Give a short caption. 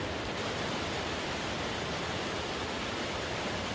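Steady rushing of a nearby river, an even wash of water noise that does not change.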